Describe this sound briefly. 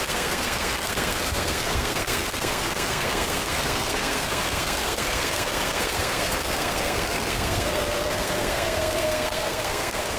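Steady rain falling, with the patter of many drops.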